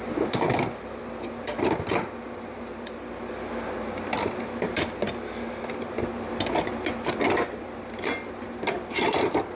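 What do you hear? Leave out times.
Hand tools clinking and clattering while being rummaged through, about a dozen short metallic knocks at irregular intervals.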